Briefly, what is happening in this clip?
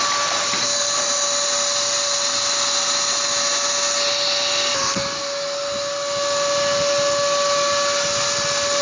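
Forbes vacuum cleaner running with a steady high whine and a rushing of air as its floor brush is worked over a carpet rug.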